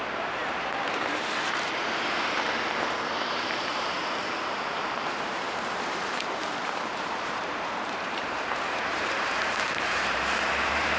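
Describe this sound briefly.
Downtown street traffic at an intersection: a steady wash of car engines and tyre noise.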